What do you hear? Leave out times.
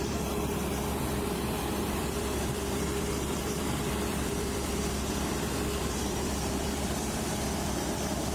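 Dasmesh 726 tracked combine harvester working through ripe grain, its engine and threshing machinery running under load with a loud, steady drone. A constant humming tone rides on top throughout.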